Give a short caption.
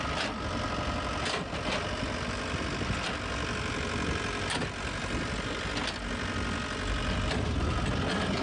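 IHI mini excavator's diesel engine running steadily as it digs, with repeated sharp knocks and clanks from the bucket and arm scraping up soil and stones.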